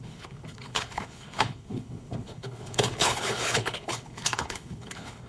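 Plastic packaging of a boxed AMD Ryzen processor being handled: scattered clicks and knocks, with a denser rustle lasting about a second around two and a half seconds in.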